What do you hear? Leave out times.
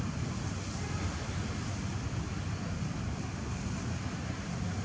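Steady outdoor background noise: a constant low rumble with hiss above it, and no distinct calls or impacts.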